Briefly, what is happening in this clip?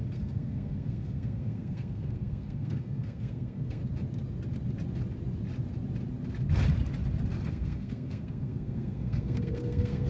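Airbus A330-300 cabin noise on final approach: a steady low rumble of engines and airflow.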